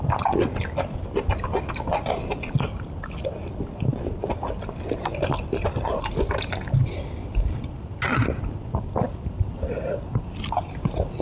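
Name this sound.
chewing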